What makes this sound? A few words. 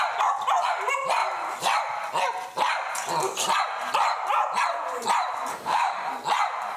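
dog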